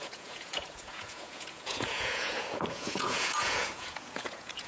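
Pigs crunching and chewing food scraps, with a few sharp knocks and rubbing about three seconds in as the camera is picked up and handled.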